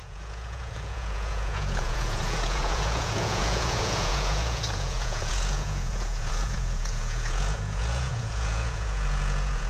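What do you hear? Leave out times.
Tipper truck engine running while the raised bed tips out a load of broken aerated-concrete blocks: a long steady rush of sliding, tumbling rubble over the engine's low running.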